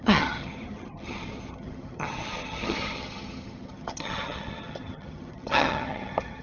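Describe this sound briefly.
A person breathing in three long, audible sighing breaths.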